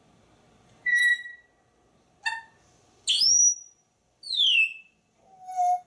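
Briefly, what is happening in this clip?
African grey parrot whistling and chirping: about a dozen short separate calls with gaps between them, mostly clear whistles, some sliding upward and one sliding down.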